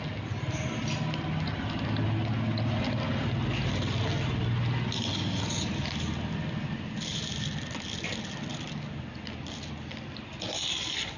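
Steel spoon scooping and stirring raw basmati rice in a stainless steel plate: dry grains rattle and scrape against the metal in three short bursts, about four and a half, seven and ten and a half seconds in, over a low hum.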